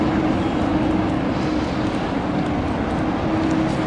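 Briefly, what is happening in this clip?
Steady outdoor traffic noise with a constant low hum running under it.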